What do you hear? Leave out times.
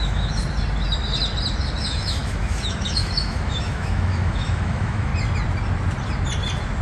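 Small birds chirping and twittering in the background.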